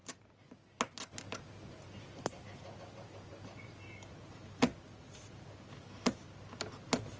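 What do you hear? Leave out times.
Snap-off utility knife trimming a rubber eraser stamp block: an irregular run of sharp little clicks and scrapes as the blade slices through the eraser.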